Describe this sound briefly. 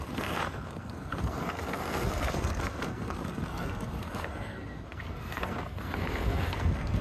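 Losi Baja Rey 1:10 scale RC truck driving over loose gravel, its tyres crunching and scattering stones. The sound swells and fades several times as the truck speeds up, turns and passes.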